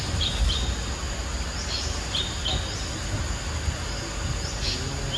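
A steady high insect drone, with scattered short high chirps and a low rumble on the microphone beneath.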